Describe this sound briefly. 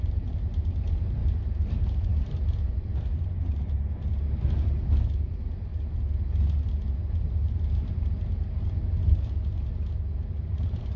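Scania N230UD Enviro400 double-decker bus under way, heard from the upper deck: a steady low rumble of its five-cylinder diesel engine and the road. A few light knocks and rattles sound now and then.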